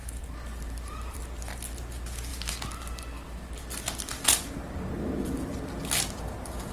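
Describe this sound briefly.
Paper crinkling and tearing as a small dog chews and pulls at a sheet of it.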